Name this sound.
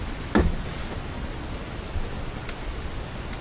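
glue stick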